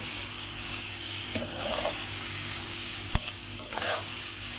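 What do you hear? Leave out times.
Freshly added sliced bitter gourd (ampalaya) sizzling in a frying pan.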